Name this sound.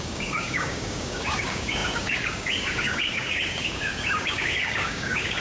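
bird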